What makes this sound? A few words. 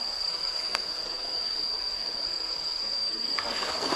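water splashing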